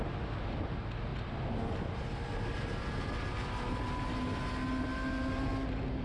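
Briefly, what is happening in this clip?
Race car engine running hard around a circuit, its pitch climbing under acceleration and dropping back at gear changes and braking.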